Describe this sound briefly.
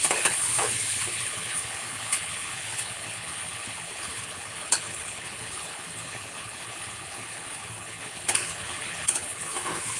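Mutton pieces sizzling in hot ghee in an aluminium pressure cooker, with a metal spatula scraping and clacking against the pot as the meat is stirred and browned.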